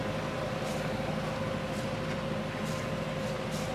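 Sailboat engine running steadily under way: a low drone with a steady higher hum over it, and some wind and water hiss.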